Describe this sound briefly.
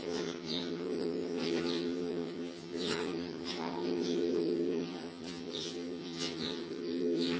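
Many domestic pigeons cooing at once, low overlapping coos without a break, with scattered short sharp clicks among them.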